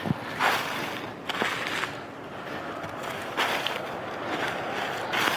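Footsteps crunching through snow and frosted dry grass, several uneven steps.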